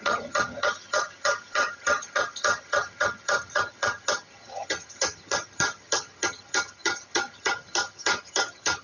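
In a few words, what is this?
hammer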